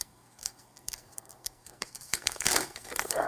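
Nasal test swab's sealed wrapper being peeled open and crinkled by hand: scattered soft crackles and tearing, growing busier about two seconds in.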